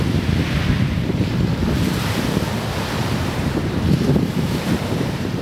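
Wind buffeting the microphone over choppy lake water, with waves splashing and lapping: a steady, noisy rush with a low fluttering rumble.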